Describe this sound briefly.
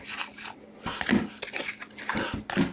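Football trading cards handled and flipped through by hand: soft scattered rustles and clicks of card stock and plastic sleeves sliding and tapping.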